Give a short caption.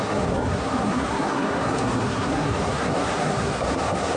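Wind buffeting the microphone over the rush and splash of water along the hull of a small motorboat running fast through choppy water, with repeated short gusts or splashes.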